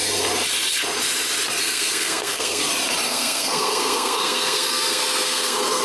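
Cordless handheld vacuum cleaner running steadily, sucking dirt out of a car's centre console. About three and a half seconds in its sound changes, with a steady hum coming in over the rush of air.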